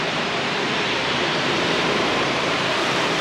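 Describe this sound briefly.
Small go-kart engines running hard as karts lap the track.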